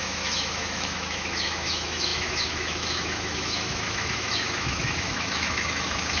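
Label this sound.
motorcycle engine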